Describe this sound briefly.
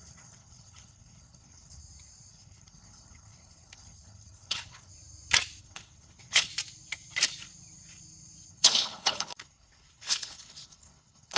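Machete chopping and splitting bamboo poles.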